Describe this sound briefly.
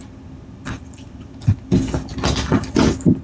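Tarot cards being handled and shuffled in the hands.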